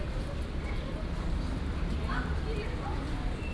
Siwei Park, Banqiao Dist., New Taipei City - The elderly and children
in the Park, The elderly and children, Traffic Sound